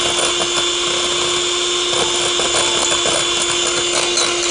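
Small electric hand mixer running at a steady pitch, its twin beaters whipping egg yolks in a glass bowl, with scattered light clicks. This is the preliminary beating that brings the yolks up thick and sticky before oil goes in for mayonnaise.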